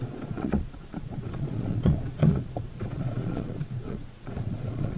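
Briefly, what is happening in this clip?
Scattered knocks and low rumbles over a steady low background noise, as a sewer inspection camera's push rod is fed down the pipe.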